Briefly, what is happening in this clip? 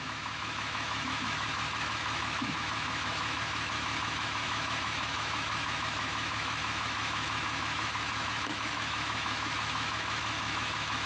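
Tractor engine idling steadily, with a few sharp knocks as firewood rounds are dropped into its steel loader bucket.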